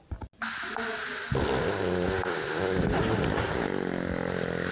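Drawn-out, raspy fart noise that starts about half a second in and sinks in pitch in its second half, with three sharp taps over it.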